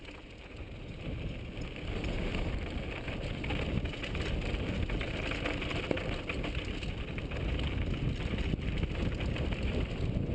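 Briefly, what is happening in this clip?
Wind rumbling heavily over the microphone of a camera mounted on a mountain bike racing down a rocky gravel trail, with the rattle of the bike and tyres over loose stones.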